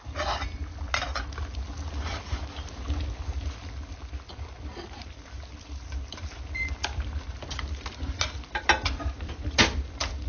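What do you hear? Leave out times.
Kitchen clatter: dishes and cutlery clinking and knocking in a string of sharp clicks over a steady low hum.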